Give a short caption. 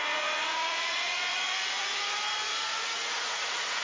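Supercharged Kawasaki Ninja H2R inline-four engine revving hard on a chassis dyno.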